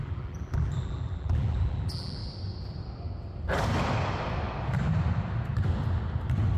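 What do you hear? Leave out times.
Basketball being dribbled on a hardwood gym floor, irregular bouncing thumps, with brief sneaker squeaks on the boards in a large echoing gym.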